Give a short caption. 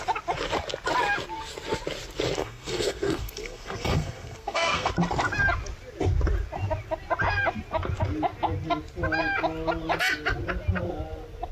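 Chickens clucking, short calls coming on and off.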